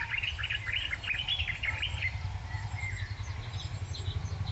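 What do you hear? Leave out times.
Birds chirping and calling.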